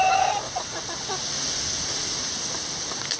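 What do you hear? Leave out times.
Steady rain hissing over a flock of backyard chickens, with faint clucks.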